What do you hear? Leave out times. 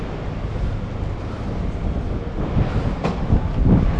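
Low, steady rumble of vehicles, with wind buffeting the microphone.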